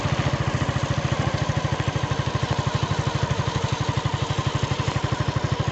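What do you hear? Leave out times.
A motor running steadily at constant speed: a fast, even low throb with a thin steady whine over it.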